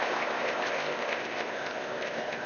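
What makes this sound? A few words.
audience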